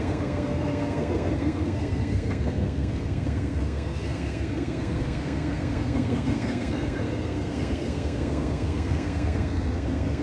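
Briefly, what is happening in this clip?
Norfolk Southern double-stack intermodal train's loaded well cars rolling past steadily, steel wheels running on the rails.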